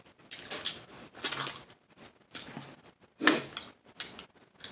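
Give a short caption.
Snow crab legs being cracked and picked apart by hand: a few scattered short crackles and snaps.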